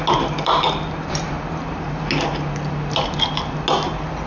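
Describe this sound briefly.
Steel knife and fork clinking and scraping against a ceramic plate while slicing a cooked ribeye steak, in scattered clusters of sharp clicks.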